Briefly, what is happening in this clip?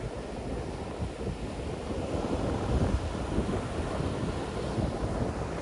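Ocean surf from a choppy wind swell breaking and washing up the sand, with wind buffeting the microphone.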